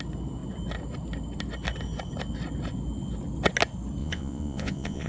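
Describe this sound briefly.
Dualtron Ultra electric scooter being ridden over a rough dirt trail: a steady low rumble of tyres and wind, with scattered clicks and knocks from bumps and rattling parts.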